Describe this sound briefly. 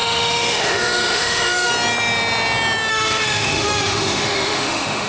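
RC blended-wing lifting-body model plane's motor and propeller whining in flight.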